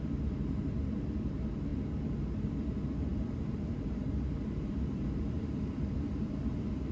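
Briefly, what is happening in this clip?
Steady low rumble inside the cabin of a Boeing 737-700 on the ground: engine and cabin air noise heard from a window seat.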